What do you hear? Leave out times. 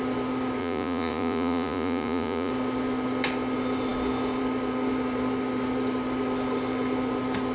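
Steady low electrical hum.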